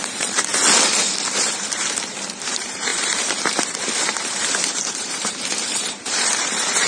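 Close rustling and crackling of dry leaf litter, twigs and grass as a hand reaches into the forest floor and grips a mushroom, with scattered small snaps.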